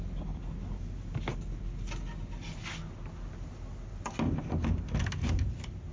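Mains power plug pushed into a wall socket: a few faint handling clicks, then a cluster of plastic clicks and knocks about four seconds in as the plug seats.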